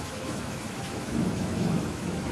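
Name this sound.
thunderstorm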